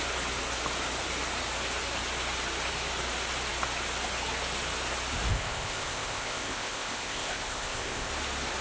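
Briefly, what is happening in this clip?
Steady rushing of a river.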